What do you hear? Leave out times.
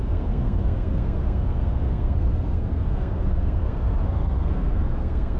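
Scania R450 lorry on the move: its 13-litre straight-six diesel engine and tyre and road noise make a steady low drone with no changes.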